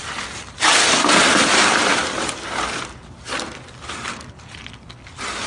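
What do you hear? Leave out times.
Loose ice cubes crunching and clattering in a plastic wading pool as a husky rolls and wriggles in them.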